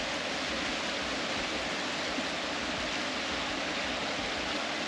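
Rain-swollen river water rushing and churning over flat rocks close to the microphone: a steady, loud rush of rapids.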